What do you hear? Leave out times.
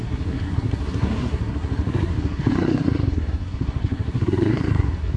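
GPX FSE250E four-stroke dual-sport motorcycle engine running under way, its pitch rising and falling again and again as the throttle is opened and closed, with a few light knocks from the bike.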